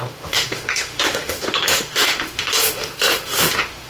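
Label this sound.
snack bag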